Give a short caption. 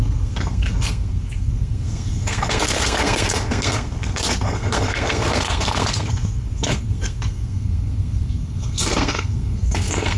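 Potato chips being crunched and the chip bag crinkling: scattered sharp crunches.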